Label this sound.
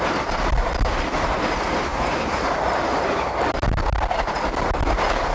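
train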